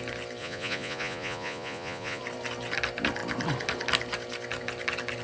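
Paint being stirred in a white plastic palette well: a quick, uneven run of small clicks and scrapes as the stirrer knocks against the plastic, over a faint steady hum.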